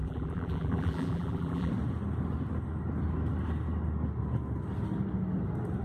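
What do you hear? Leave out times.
City bus running along the road, heard from inside the passenger cabin: a steady engine and drivetrain drone with road noise.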